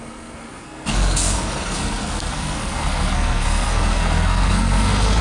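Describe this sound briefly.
A vehicle engine accelerating hard, its pitch climbing in repeated rising sweeps as it goes up through the gears, over steady city traffic noise.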